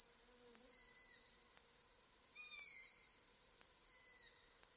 Seliste crickets and young owls
baby owls squeaking in the night